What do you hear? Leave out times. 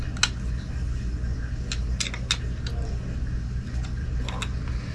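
Light, irregular clicks and ticks of small screws and a screwdriver against a carburetor body as a side cover's screws are started and driven in.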